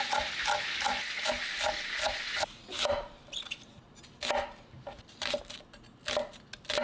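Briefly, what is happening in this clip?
Food sizzling in a frying pan with light regular utensil taps.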